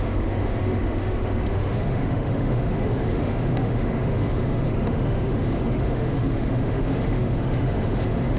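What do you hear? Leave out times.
New Holland TR70 combine running under load at harvest: a steady engine and threshing drone with a thin high whine.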